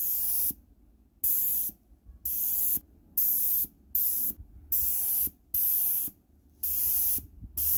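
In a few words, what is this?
spray can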